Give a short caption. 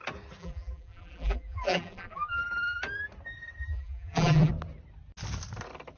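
Cab door of a JCB 3DX backhoe loader being worked by hand: rattles and latch clicks.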